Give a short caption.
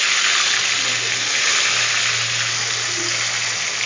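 Fish pieces, marinated in salt and turmeric, sizzling steadily as they fry in hot oil in a kadhai.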